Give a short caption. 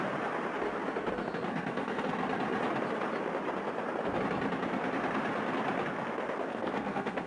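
Sustained automatic machine-gun fire in long, rapid bursts.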